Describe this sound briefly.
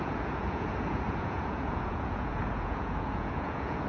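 Steady outdoor background noise: a low rumble with an even hiss above it, unchanging and without distinct events.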